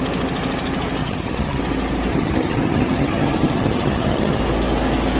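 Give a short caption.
A 2019 Detroit Diesel DD15 inline-six diesel engine running on a test stand, idling steadily.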